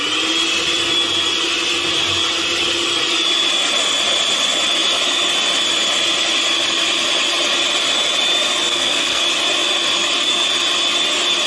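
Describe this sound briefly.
Electric mixer whipping cream until fluffy, its motor running steadily.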